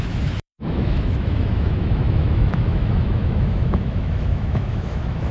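Wind rumbling on the microphone over a steady outdoor noise, with a few faint ticks. The sound cuts out completely for a moment just under half a second in.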